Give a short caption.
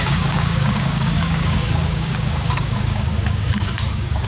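Clear plastic cup clicking and crinkling now and then as a baby macaque handles it, over a steady low hum.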